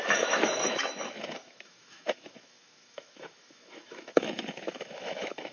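Handling noise of the handheld camera being moved and repositioned: rustling and rubbing for about two seconds, a few scattered clicks, a sharper knock past the middle, then more rustling.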